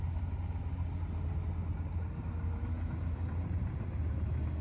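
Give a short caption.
Heavy diesel earthmoving machinery running steadily with a low engine hum.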